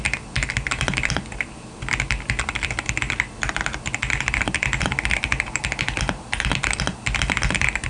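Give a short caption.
Typing on a Royal Kludge R75 mechanical keyboard fitted with lubed RK Brown tactile switches: fast, continuous keystrokes.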